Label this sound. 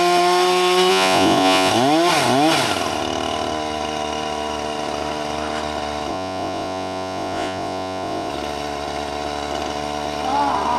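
chainsaw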